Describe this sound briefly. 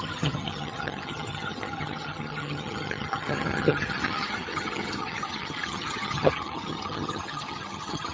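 Water spraying from a pull-down faucet's spray head into a stainless steel sink.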